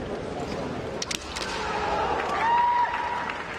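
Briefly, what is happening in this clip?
Kendo bout.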